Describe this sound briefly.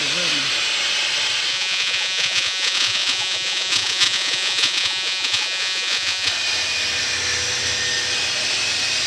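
Long-handled power drywall sander with a vacuum dust-extraction hose running steadily against the ceiling, a loud even hiss with a faint motor whine, grinding down painted popcorn texture that would not scrape off.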